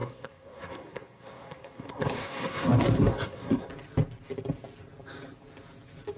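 A scuffle on a carpeted floor: clothing rustling and a heavy thump as a person is pushed down, loudest about three seconds in, then a few separate knocks.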